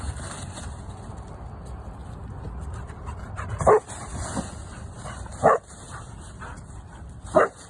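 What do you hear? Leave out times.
Staffordshire bull terrier giving about five short, sharp barks spread through the clip, each one on its own, between stretches of rustling as it runs through dry fallen leaves.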